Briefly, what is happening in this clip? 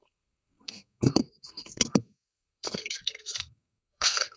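A rapid, irregular run of clicks, taps and knocks, starting sparse and faint.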